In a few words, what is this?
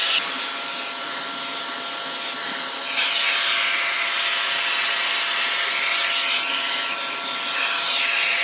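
vacuum cleaner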